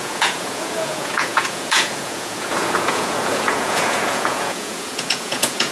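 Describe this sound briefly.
Hands handling cables, connectors and parts inside a small-form-factor PC case.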